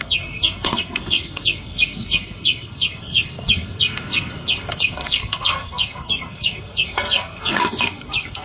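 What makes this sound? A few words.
bird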